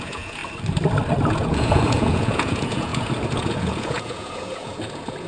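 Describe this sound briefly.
Scuba regulator breathing underwater: a steady hiss.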